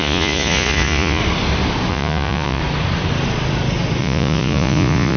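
Street traffic: a motorbike engine passes close by about the start, over a steady low rumble of other engines.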